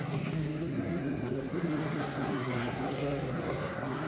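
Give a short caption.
Several small dirt-bike engines running together, their pitch rising and falling as the riders rev through the turns.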